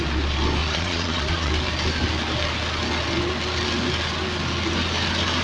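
Car driving through heavy rain, heard from inside the cabin: a steady low engine hum under an even hiss of rain and wet road.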